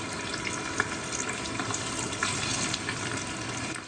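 Karaage chicken pieces deep-frying in hot oil in a small pot, a steady dense sizzle and bubbling with scattered crackles: the first fry of a double fry, at about 160 °C.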